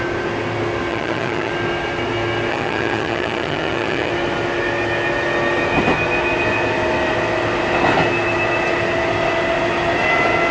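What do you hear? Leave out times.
Kintetsu 8000 series electric train gaining speed: the whine of its traction motors and gears rises slowly in pitch and grows louder over a steady hum, with a few sharp knocks.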